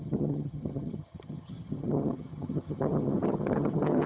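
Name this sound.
wind noise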